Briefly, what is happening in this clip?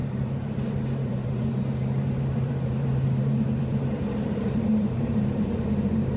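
Diesel engine of a Matisa track tamping machine approaching the crossing: a steady drone that grows gradually louder.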